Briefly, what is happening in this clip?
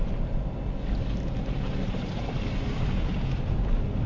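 2011 Jeep Patriot driving over rough off-road ground.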